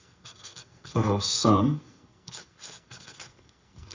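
Pen writing on a paper notepad in a run of short strokes. A man's voice is heard briefly a little after a second in.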